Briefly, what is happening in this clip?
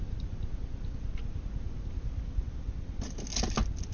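Steady low rumble inside a car's cabin.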